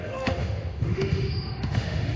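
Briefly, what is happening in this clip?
Volleyballs being hit and bouncing on a hardwood gym floor, with sharp hits scattered throughout and echoing in a large hall, over players' voices calling out.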